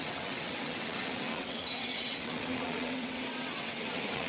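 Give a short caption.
A passenger train hauled by a WAP-7 electric locomotive rolls through a station, a steady rumble of coaches on the rails with high wheel squeal that comes and goes.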